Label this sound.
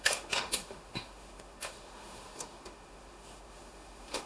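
clicks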